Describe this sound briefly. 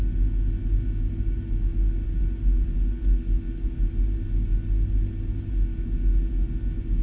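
Steady low rumble inside the cabin of a Boeing 757 taxiing on the ground, its engines at low power, with a faint steady hum running through it.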